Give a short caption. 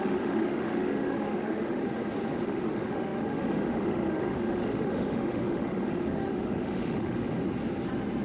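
Container freight train hauled by a Korail locomotive rolling past along a station platform.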